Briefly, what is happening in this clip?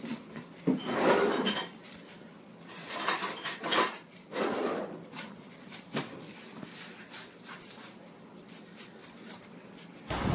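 Guinea pigs eating a slice of watermelon: irregular wet crunching and nibbling as they bite into the flesh.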